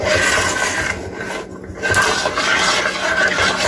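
A spoon stirring thick date candy in a stainless steel pot, scraping and rubbing against the pot in repeated strokes, with a short pause a little past a second in.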